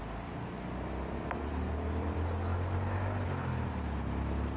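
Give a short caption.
Steady, high-pitched chorus of insects that runs on without a break.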